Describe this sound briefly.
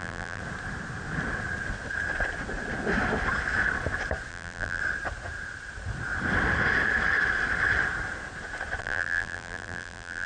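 Wind gusting over the microphone in uneven swells.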